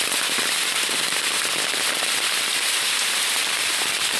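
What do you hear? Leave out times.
Heavy monsoon rain falling steadily on foliage and waterlogged ground, a dense, even hiss.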